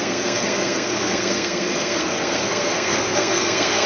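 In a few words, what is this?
scroll saw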